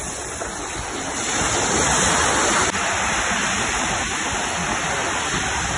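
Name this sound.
ocean waves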